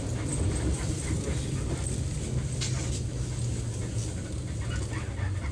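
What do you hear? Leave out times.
Interior of a Zyle Daewoo BS106 NGV city bus.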